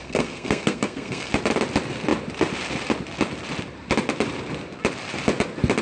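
Aerial fireworks launching and bursting: many sharp bangs in quick, irregular succession.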